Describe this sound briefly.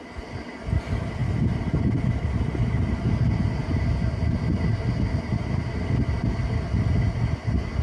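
A low, uneven rumble of background noise, with a faint steady high tone above it.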